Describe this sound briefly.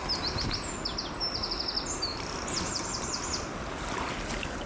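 Shallow river water running steadily around a wader's legs.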